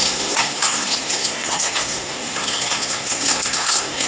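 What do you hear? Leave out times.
K'nex ball machine running: plastic balls clicking and clattering along the tracks and through the lifts, a dense run of irregular clicks over a steady mechanical background.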